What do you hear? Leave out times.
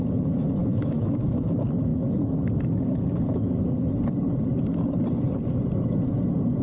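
Steady wind rush on the microphone and tyre noise from a road bike riding along a street.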